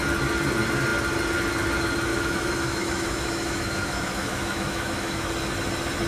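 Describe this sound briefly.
Car engine idling steadily.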